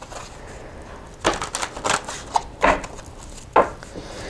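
Tarot cards being handled and drawn from the deck, with four sharp card snaps and taps spaced about a second apart.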